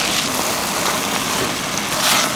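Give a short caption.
Food sizzling in a frying pan as it is stirred, with a few sharp knocks of the utensil against the pan.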